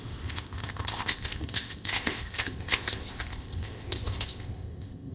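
Foil Pokémon booster pack crinkling and crackling in the hands as it is drawn out of its cardboard booster box, with irregular clicks and light taps, easing off briefly shortly before the end.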